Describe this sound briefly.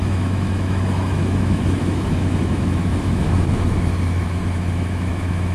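A motorcycle engine running steadily at cruising speed, with road and wind noise, recorded from the bike as it rides.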